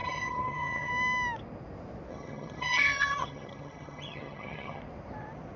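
Brown tabby cat meowing twice: one long, steady meow, then a shorter, louder one about three seconds in, a complaining call aimed at another cat.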